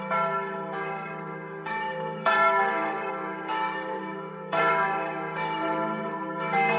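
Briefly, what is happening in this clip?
The church's peal of three bells, cast in 1951 by the Otto foundry and swung electrically, ringing together and recorded up close inside the bell tower. The strokes overlap in a steady stream over a long low hum.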